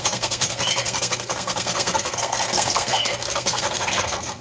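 Wire whisk beating egg yolks and lemon juice in a stainless steel bowl: a fast, steady rattle of the wires clicking and scraping against the metal as air is whipped into the yolks.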